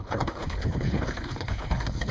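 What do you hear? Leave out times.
Camera handling noise.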